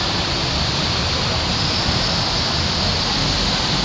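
Steady rushing noise that holds even throughout, with no clear events in it.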